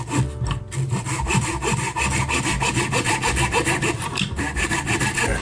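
A small hand saw cutting through a ficus branch in quick, steady back-and-forth strokes.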